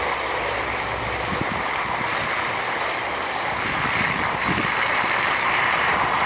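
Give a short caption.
Off-road tyres of a Toyota 4Runner rolling through shallow water on a gravel wash, a continuous hiss and splash of water thrown off the tread, mixed with wind rushing over the microphone.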